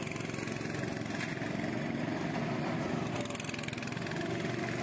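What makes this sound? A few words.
go-kart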